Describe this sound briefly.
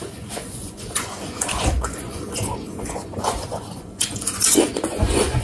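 Close-up mouth sounds of eating: chewing with scattered wet clicks and lip smacks as fingers are sucked and licked.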